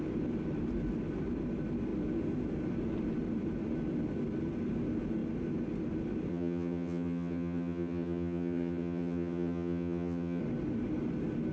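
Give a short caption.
Steady cabin drone inside a Boeing 737-800 taxiing, from its CFM56-7B turbofans running at low power.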